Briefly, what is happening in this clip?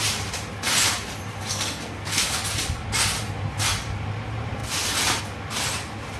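Bajaj CT 100 gearbox gear cluster and shaft being handled by hand as a bush is worked onto the shaft.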